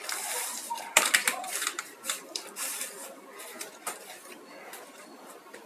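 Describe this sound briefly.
Paper being handled during craft work: scattered short rustles and clicks.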